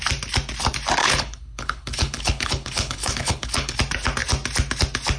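A deck of tarot cards being shuffled by hand: a rapid run of card clicks, briefly pausing about one and a half seconds in.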